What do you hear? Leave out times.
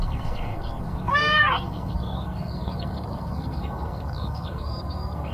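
Many small birds chirping and twittering.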